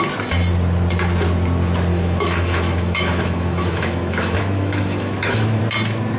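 A ladle stirring crab pieces in thick masala gravy in an aluminium pan, with irregular knocks and scrapes against the pan, over a faint sizzle.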